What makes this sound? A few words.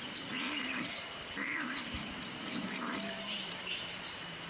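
insect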